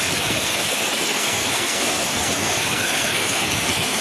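Heavy rain pouring down and splashing into standing water on a flooded muddy yard: a loud, steady, dense hiss.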